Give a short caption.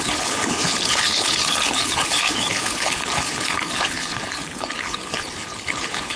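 Wild boars and their piglets moving through shallow water and mud.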